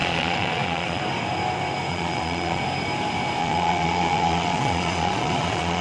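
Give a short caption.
PVC ceiling-panel production line running.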